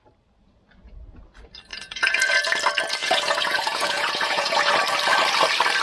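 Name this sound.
frying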